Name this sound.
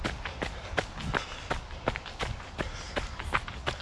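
footsteps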